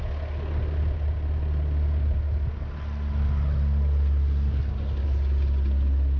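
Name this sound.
diesel engine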